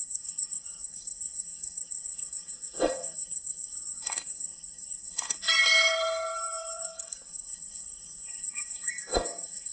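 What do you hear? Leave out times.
Insects chirring steadily in a high, fast-pulsing drone.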